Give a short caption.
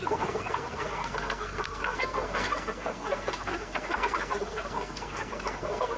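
A large flock of free-range native village chickens clucking and chattering continuously, many birds calling over one another, with scattered louder squawks.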